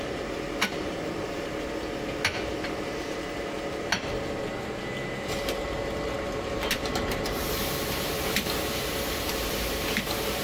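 Rotary carbonated-drink filling and screw-capping machine running with glass bottles: a steady mechanical hum with sharp clicks about every second and a half, and glass clinking. Midway a hiss sets in and lasts about four seconds.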